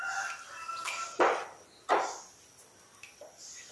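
Water poured from a plastic cup into coconut milk in a metal pan, a faint trickle in the first second. Then two short knocks, about two-thirds of a second apart.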